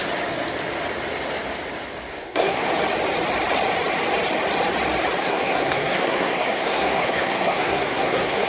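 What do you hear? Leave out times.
Kinetic sand crunching and crackling steadily as it is cut with metal cookie cutters and squeezed by hand.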